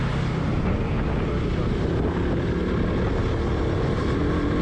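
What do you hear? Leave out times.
KTM RC 200's single-cylinder four-stroke engine running steadily as the motorcycle rolls slowly through town traffic.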